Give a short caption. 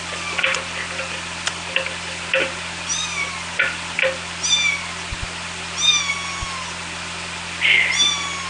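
A kitten meowing.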